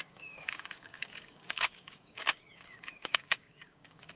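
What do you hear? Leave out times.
A knife blade scraping and cutting dry birch bark against a wooden chopping block, a few short, irregular scrapes, cleaning clinging wood and dirt off the bark.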